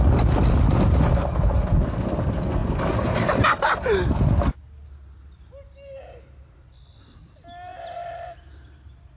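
Loud rushing, rumbling noise from riding in a golf cart over a gravel road, heaviest in the low end like wind on the microphone. It cuts off suddenly about four and a half seconds in to a faint steady hum, with a couple of short faint distant calls.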